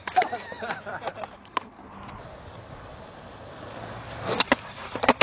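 Skateboard popping, then its wheels rolling over concrete, then a slam near the end: a cluster of loud clattering impacts as the board and the skater hit the pavement.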